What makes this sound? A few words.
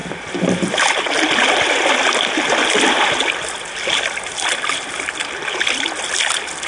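paddling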